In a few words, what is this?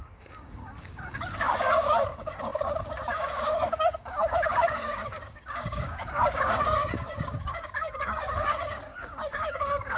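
turkey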